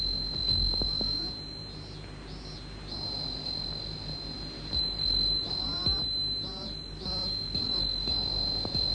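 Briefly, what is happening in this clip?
Insects chirring.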